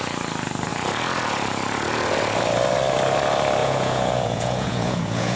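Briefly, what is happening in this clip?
Off-road trail motorcycle engines revving hard under load as the bikes climb a muddy dirt track. The pitch rises and falls over and over with each burst of throttle.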